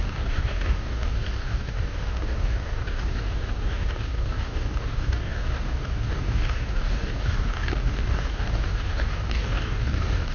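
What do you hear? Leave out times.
Steady rain falling and pattering on wet surfaces, with a constant low rumble underneath.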